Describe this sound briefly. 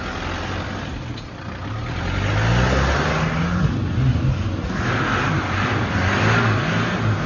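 Off-road 4x4's engine revving up in repeated surges.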